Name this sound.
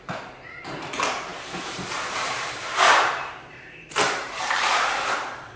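floor scraping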